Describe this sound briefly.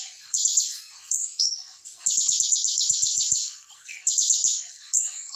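Caged male kolibri ninja (purple-throated sunbird) singing in rapid bursts.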